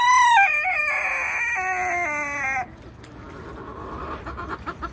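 A rooster crowing once, one loud call of nearly three seconds that steps in pitch and falls away at the end, then quieter clucking from the flock.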